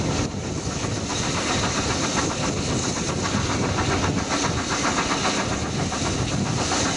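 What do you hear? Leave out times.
Steam train hauled by the GWR Manor-class 4-6-0 locomotive Norton Manor, heard from an open carriage window: the locomotive working under steam with hissing exhaust, mixed with the steady rumble of the carriages on the rails and rushing air.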